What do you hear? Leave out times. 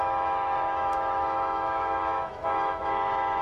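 Diesel locomotive horn on the Reading & Northern F units, sounding two long blasts.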